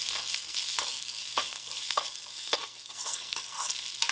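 Chopped onions with ginger-garlic paste sizzling in a stainless steel kadai while a metal slotted spatula stirs them. The spatula scrapes and knocks against the pan about every half second.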